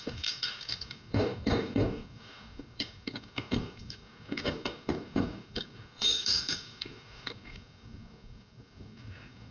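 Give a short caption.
Hand tools and small metal and plastic parts clicking, clinking and scraping as an item is taken apart by hand. The sounds come in scattered bursts.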